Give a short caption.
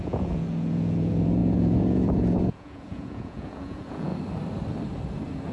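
Supercharged Chevrolet Silverado's V8 engine revving hard under load up a sand dune.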